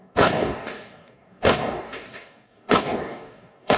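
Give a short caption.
Ruger Max-9 9mm pistol fired about sixteen times in uneven strings of shots, the last pair close together.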